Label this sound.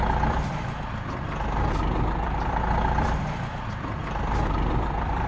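truck engine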